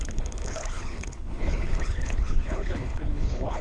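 Wind rumbling on the microphone, with light mechanical clicking and faint distant talk.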